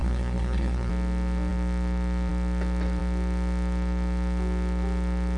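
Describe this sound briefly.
Loud, steady electrical mains hum and buzz in the sound system, a low drone with a stack of overtones that does not change.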